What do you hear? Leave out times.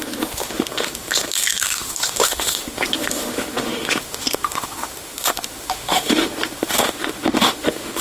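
Close-miked bites and chewing of Christmas sweets: a string of sharp crunches from biting through crisp candy coating and cookie, with softer chewing between them.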